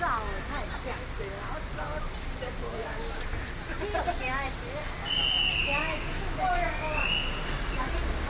Taipei, Taiwan - in the street
Songshan District, Taipei City, Taiwan, 29 October 2012